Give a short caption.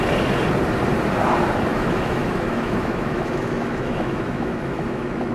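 A car driving.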